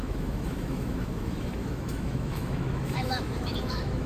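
Small wire shopping cart rolling on a concrete store floor, a steady low rumble from its wheels, with faint voices in the background.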